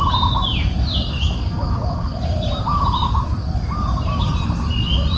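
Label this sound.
bird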